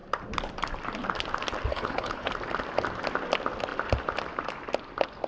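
A crowd of seated children applauding: dense, irregular hand-clapping that thins out near the end.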